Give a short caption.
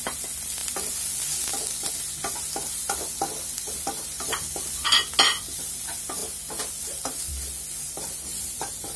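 Chopped cabbage, capsicum and onion sizzling in oil in a nonstick frying pan while a wooden spatula stirs and scrapes them, a steady high hiss with irregular taps of the spatula.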